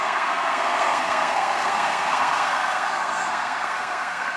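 1961 Ford Galaxie Sunliner convertible driving past and away: a steady rush of engine and tyre noise that swells over the first two seconds and then slowly fades.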